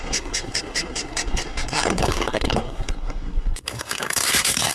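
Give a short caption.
A car tyre rolling slowly over objects and crushing them, in several short bursts: crunching, cracking and crackling over the low rumble of the tyre on asphalt.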